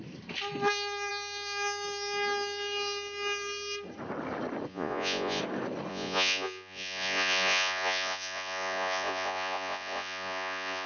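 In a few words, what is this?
railcar horn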